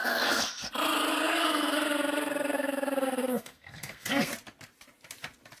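Pomeranian vocalizing: a short call, then one long steady call lasting about two and a half seconds, then a brief rising and falling call about a second later.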